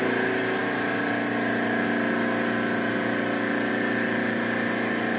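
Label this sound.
printing press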